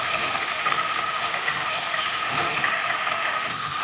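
Spinach and potato curry bubbling in an aluminium pot on the stove, a steady watery hiss.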